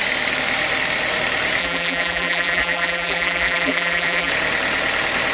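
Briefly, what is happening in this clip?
Band sawmill running steadily while it saws teak timber.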